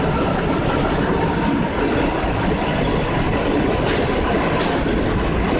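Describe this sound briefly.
Indian Railways express train running through a tunnel, heard from an open coach doorway: a loud, steady rumble of wheels on rail, closed in by the tunnel walls.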